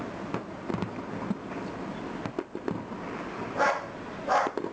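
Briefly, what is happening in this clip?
Aerial fireworks shells bursting at a distance.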